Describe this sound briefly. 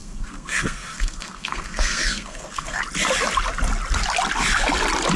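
A dog swimming and paddling through lake water while fetching a thrown bottle.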